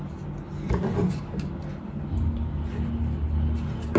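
Handling of a plastic Li-ion battery charger, with small clicks, then one sharp knock about four seconds in as it is set down on the table.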